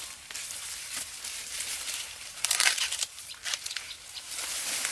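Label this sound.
rustling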